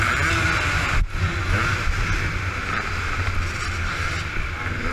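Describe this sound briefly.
KTM 200 EXC's two-stroke single-cylinder engine being ridden hard round a dirt track, its revs rising and falling again and again as the throttle opens and shuts. A heavy wind rumble sits on the microphone, with a few sharp thuds over bumps and landings.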